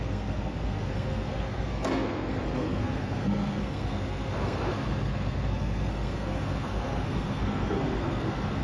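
Kobelco midi excavator's diesel engine running steadily while the hydraulic arm and bucket are worked, with a single sharp metallic clank about one and a half seconds in.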